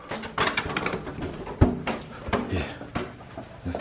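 Handling noise: a string of knocks, clicks and rustles as the recording camera is moved and set in place, with the sharpest knock about two seconds in.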